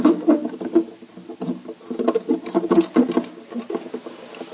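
Hands handling small plastic action figures: a run of light clicks and scratchy rubbing as the Steve figure is fitted onto the horse's saddle.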